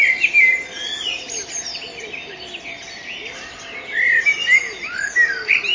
Goethepark (Kurpark) Bad Berka, Goetheallee, Bad Berka, Deutschland - Dawn Chorus #15
*Recording technique: AB
This is one of a compilation of field recordings conducted at Dawn in May 2020 in a German spa and wellness city of Bad Berka for the Citizen Science and Arts project "Dawn Chorus". Bad Berka is situated in the south of Weimar region in the state of Thuringia.
The Citizen Science and Arts Platform #DawnChorus is a project by BIOTOPIA (Bavaria’s new museum of life sciences and environment) and the Nantesbuch Foundation based in the Bavarian foothills of the Alps.
Recording and monitoring gear: Zoom F4 Field Recorder, RODE M5 MP, AKG K 240 MkII / Beyerdynamic DT 1990 PRO.
Thüringen, Deutschland, May 2020